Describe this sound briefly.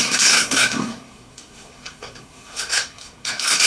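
Brass parts of a Protector Lamp & Lighting Co. miner's safety lamp clicking, clinking and scraping as the lamp body is screwed back onto its base. The sound comes as short bursts of metallic rasping and clicks while the threads are turned.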